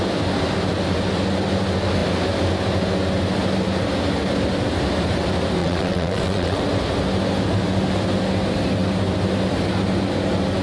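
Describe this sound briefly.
Large machinery running steadily and loudly, a constant hum over a broad rushing noise, with no change in pitch or level.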